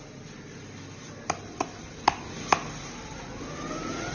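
Four sharp knocks as a cut-off plastic pipe from a water pump's injector valve is tapped against a concrete floor, shaking out the caked dirt that had clogged it.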